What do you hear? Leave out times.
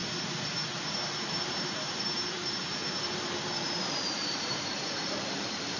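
Electric winch of a Rhino roof-rack boat loader running steadily under load as it hauls an aluminium dinghy up onto the roof, a high whine over a hiss.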